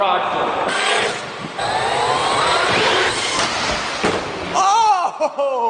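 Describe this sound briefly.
Traxxas RC monster truck's electric motor whining up and down in pitch as it is driven, with several sharp knocks as the truck strikes a metal rail and lands on concrete.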